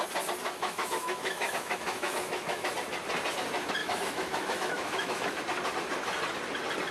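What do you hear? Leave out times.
Narrow-gauge train rolling past close by: a loud rush of running noise with a fast clatter of wheels over the rail joints.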